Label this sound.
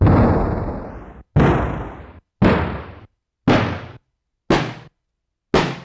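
drum sample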